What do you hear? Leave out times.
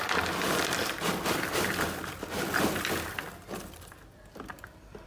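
Microwave popcorn poured from its paper bag into a bowl.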